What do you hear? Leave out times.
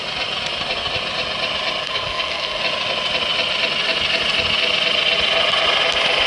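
O-gauge model steam locomotive and freight train running on garden track: the running gear and wheels whir and rattle on the rails, growing louder as the train passes close and fading as it curves away.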